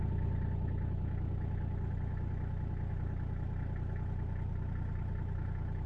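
A ute's engine idling steadily while the vehicle stands still, heard from inside the cab.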